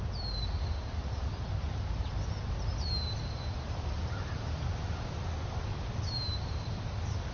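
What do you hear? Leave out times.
Library forest ambience.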